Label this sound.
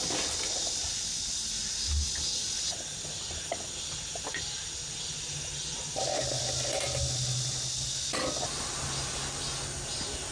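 cooking pot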